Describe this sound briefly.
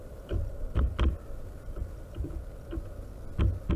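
Pileated woodpecker's bill pecking and tapping at sunflower seed on a wooden platform feeder.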